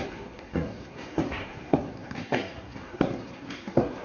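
Footsteps on a hard floor: a steady walking pace of about seven steps, each with a short ringing tail.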